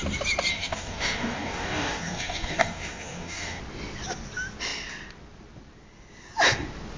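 A person laughing and giggling in short bursts, with a few quieter gaps and a last loud burst near the end.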